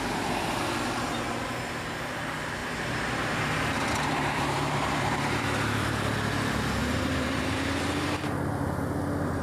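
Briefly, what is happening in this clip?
Isuzu truck's diesel engine droning at steady revs as it comes slowly up to and past the roadside.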